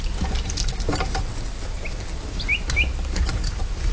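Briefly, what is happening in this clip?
Baby chicks and ducklings peeping softly now and then in short rising chirps, with scattered light ticks and taps from their feet and beaks. A steady low hum from the brooder heater and wind on the steel barn runs underneath.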